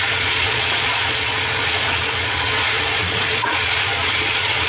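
Maggi noodles sizzling in oil in a nonstick frying pan as they are stirred and tossed with a spatula, a steady hiss with one sharp knock of the spatula against the pan about three and a half seconds in.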